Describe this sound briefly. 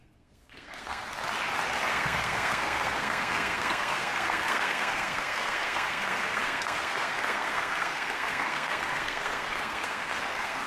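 A brief hush.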